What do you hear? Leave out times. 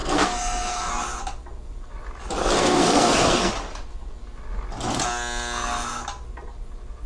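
O gauge model diesel train running on the layout track.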